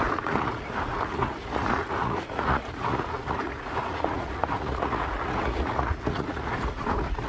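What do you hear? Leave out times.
Fat bike's 4.8-inch tires rolling slowly up a steep dirt trail, with irregular crunching over grit and small stones, over a low rumble of wind on the microphone.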